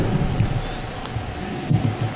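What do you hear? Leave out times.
A few dull, low thumps.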